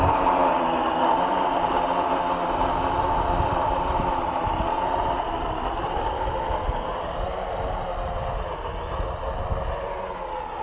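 AEE AP10 Pro quadcopter's motors and propellers whining steadily in flight, fading slowly as the drone flies away.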